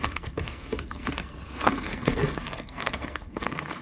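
Parcel packaging rustling and crinkling as a package is handled and opened by hand, with irregular small clicks and a brief louder rasp near the end.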